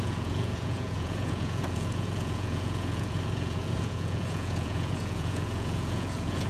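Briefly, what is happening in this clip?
Gator utility vehicle's engine running steadily while the vehicle drives along a dirt trail, its low hum holding an even pitch and level.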